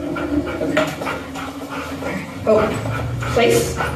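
A goldendoodle whining in one long, low, steady note for the first couple of seconds, then two short, loud voice bursts near the end.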